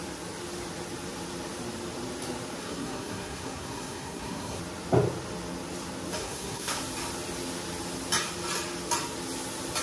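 Shredded meat and vegetables stir-frying in oil in a large flat black pan: steady sizzling. There is a dull thump about five seconds in, then a metal spatula clinks and scrapes against the pan several times near the end.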